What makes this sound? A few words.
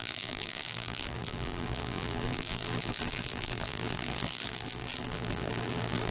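plastic bag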